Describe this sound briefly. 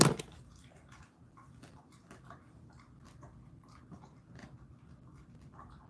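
A Jindo dog crunching and chewing a dried chicken foot.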